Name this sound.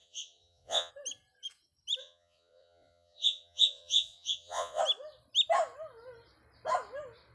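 chick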